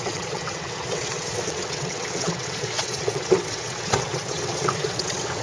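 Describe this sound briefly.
Water lapping and slapping against the side of a small boat, with light wind on the microphone and scattered small knocks.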